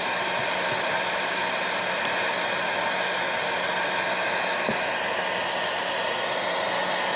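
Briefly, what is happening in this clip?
Handheld hot-air heat tool switched on and blowing steadily, with a low motor hum, as it dries a wet coat of crackle medium on card to speed up the crackling.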